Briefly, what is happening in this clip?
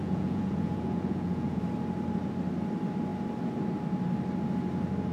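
Passenger ferry's engines droning steadily under way: a low, even rumble with a thin constant whine above it.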